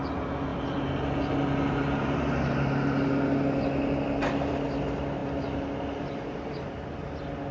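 Steady engine hum of street traffic, swelling in the middle, with one short sharp crack about four and a half seconds in as a motorcycle strikes the front of a minibus.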